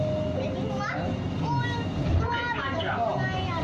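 Young children's voices chattering and calling out, in high, swooping tones, over the steady low hum of a light-rail train running.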